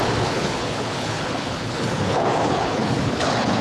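Water rushing and splashing in a fish-hatchery sorting tank as salmon are handled. The rush is steady, with a louder stretch of splashing a little over two seconds in that lasts about a second.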